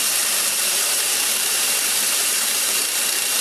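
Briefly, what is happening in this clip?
Cordless drill running steadily, spinning a wooden disc while the teeth of a hand miter saw scrape against its edge, turning a groove into a homemade wooden pulley.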